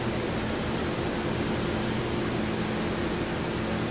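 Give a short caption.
Kent KGS618 manual surface grinder running: a steady hiss with a low motor hum.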